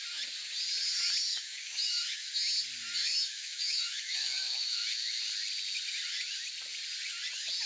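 Insect chorus in a summer wood: a steady high-pitched buzzing that swells in short pulses. A couple of short lower whistled notes come about four and a half seconds in and again near the end.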